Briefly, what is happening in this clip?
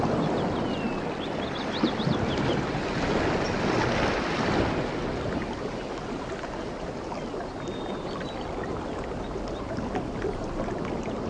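Steady rushing ambience like flowing water.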